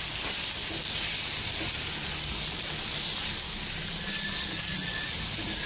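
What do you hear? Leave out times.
Sliced onions and tomatoes sizzling steadily in coconut oil in a frying pan as they are stirred with a spatula, softening down.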